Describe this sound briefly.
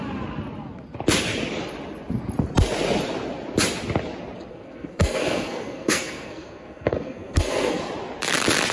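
Aerial fireworks going off.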